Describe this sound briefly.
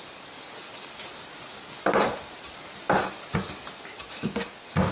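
Wooden rolling pin knocking on a wooden worktop as pizza dough is rolled out.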